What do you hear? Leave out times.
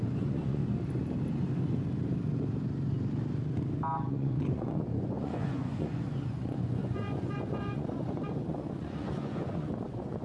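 A large group of motorcycles riding slowly past, many engines running together in a steady mixed rumble.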